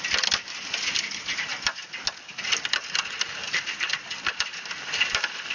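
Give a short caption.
A hailstorm with heavy rain: hailstones pelting down in a dense, steady rattle of countless small strikes over the hiss of the rain.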